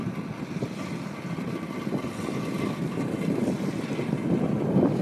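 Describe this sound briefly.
Muddy water gushing steadily out of the open end of a large pump discharge hose and splashing onto a flooded pavement.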